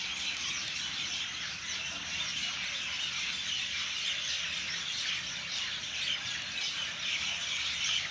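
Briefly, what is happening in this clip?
A dense, steady outdoor chorus of many birds chirping and twittering at once.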